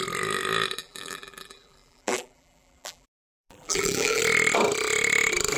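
Human burping: a short, loud burp just after the start, then after a brief cut to silence a long, drawn-out burp held at a steady pitch from about four seconds in.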